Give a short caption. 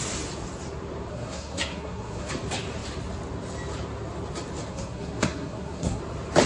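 A large cardboard shipping box being handled and opened: a few scattered knocks and scrapes over a steady background hum.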